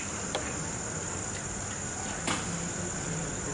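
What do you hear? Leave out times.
Crickets chirping in a steady high trill, broken by three sharp clicks, matches being struck to light a firework fuse.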